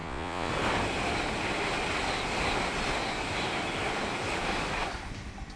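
LNER Hitachi Class 800 Azuma high-speed train passing at speed: a rushing noise of wheels and air that builds about half a second in, holds for about four seconds, then fades away.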